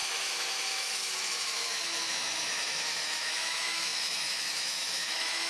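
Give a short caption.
A 10-inch Harbor Freight table saw with an 84-tooth Freud Diablo non-ferrous blade, running at full speed with a steady high whine.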